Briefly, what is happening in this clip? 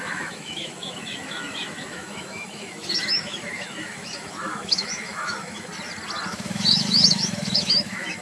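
Many wild birds calling over each other.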